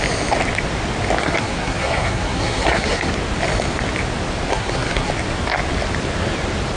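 Footsteps on a gravel track, irregular crisp crunches about once a second over a steady low rumble of wind on the microphone, with a few faint short chirps.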